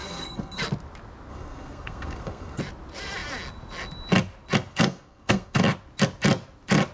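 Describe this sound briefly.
Power drill running in two short spurts with a steady motor whine, driving the screws of a rod holder down.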